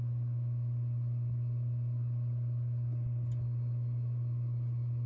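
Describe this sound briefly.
Steady, loud low electrical hum with a buzzing edge, like an appliance motor running, unchanging throughout.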